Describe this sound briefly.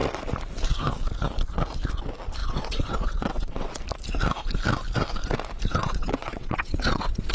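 Loud crunching and chewing of ice coated in passion fruit pulp: a dense, continuous crackle of small cracks as the ice breaks between the teeth.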